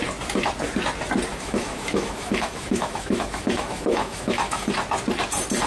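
A chocolate Labrador licking dirty plates in a dishwasher rack: faint, rhythmic licks at about two and a half a second, one a little louder near the end.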